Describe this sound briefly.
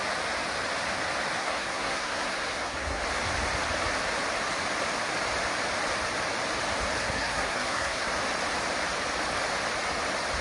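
Deschutes River rapids rushing steadily.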